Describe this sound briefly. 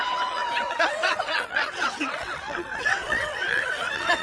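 A crowd of people laughing and chattering, many voices overlapping.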